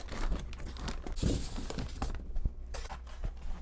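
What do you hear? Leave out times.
Plastic packaging crinkling and rustling as a plastic-wrapped RC truck and a bag of parts are handled out of their box, an irregular crackle with scattered short knocks and clicks.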